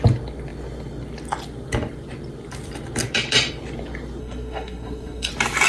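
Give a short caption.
A person eating quietly: chewing, with scattered sharp clinks and taps of a metal fork against a plate.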